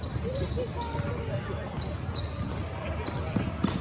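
Basketball game play on a hardwood gym floor: sneakers squeaking and a basketball bouncing, under spectators' chatter. Two sharp knocks come close together near the end.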